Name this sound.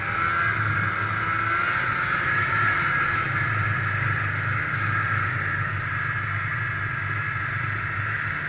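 snowmobile engine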